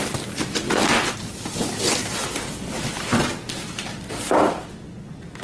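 Styrofoam packing and plastic wrap being handled as a foam tray is lifted out of a monitor box: about five separate scraping, crinkling rustles roughly a second apart, the loudest near the end.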